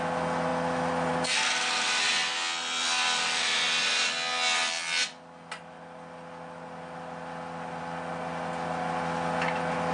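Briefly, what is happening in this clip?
A bandsaw cutting through an old weathered timber fence post.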